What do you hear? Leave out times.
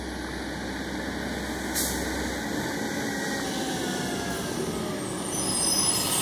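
Garbage truck's diesel engine growing louder as it pulls up.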